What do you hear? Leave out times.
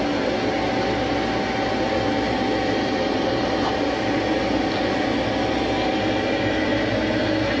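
CNC turning lathe running with a steady machine hum of several held tones.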